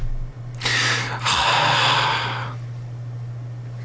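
A man sighs: a short breath in about a second in, then a longer, louder breath out that fades away, over a steady low electrical hum.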